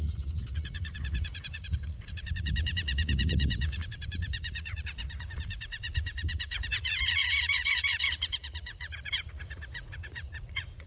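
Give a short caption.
Southern lapwings calling.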